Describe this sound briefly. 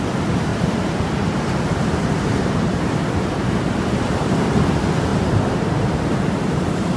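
Ocean surf: small waves breaking and washing up the beach in a steady rush.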